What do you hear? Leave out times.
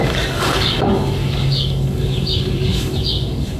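Irregular metal knocks and clinks as a car's CV-joint drive shaft is worked by hand into the hub and knuckle, over a steady low hum.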